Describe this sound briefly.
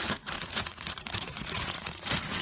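Clear plastic bags crinkling and rustling as a bagged coil of cable is handled and set down among other bagged cables: a dense, continuous run of crackles.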